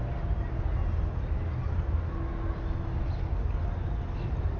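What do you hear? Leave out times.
Outdoor park ambience: a steady low wind rumble on the microphone.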